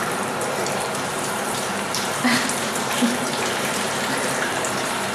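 Water running from a bathroom sink tap into a plastic water bottle held under the stream and splashing into the basin: a steady rush of water.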